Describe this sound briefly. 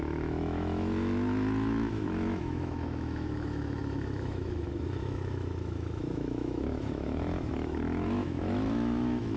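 Dirt bike engine revving up and down as it is ridden, its pitch climbing and dropping again and again with the throttle.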